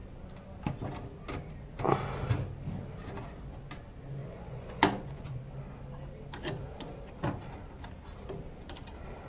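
Scattered clicks, knocks and a brief scrape from hands working inside an open desktop computer case, with one sharp click about four and a half seconds in, over a low steady hum.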